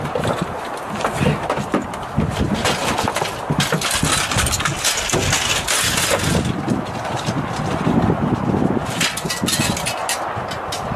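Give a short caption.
Alfa Romeo 156 engine running at high, steady revs after the car lands on top of the wrecks.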